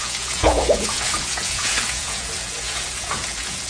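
Kimchi fried rice sizzling in a frying pan on a portable gas stove as rice is tipped in and stirred with a spatula, with a brief louder bump and scrape a little under a second in.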